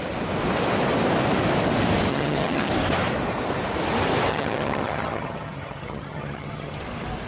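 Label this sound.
waves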